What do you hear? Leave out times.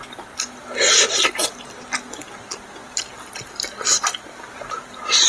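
Close-miked eating of spicy catfish mangut with rice by hand.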